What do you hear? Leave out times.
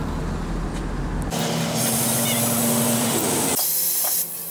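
Heavy hammer blows on a steel trailer axle, coming irregularly in clusters, each strike ringing briefly.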